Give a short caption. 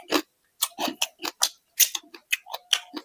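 Close-miked eating: a large prawn in malai curry pulled apart by hand and chewed.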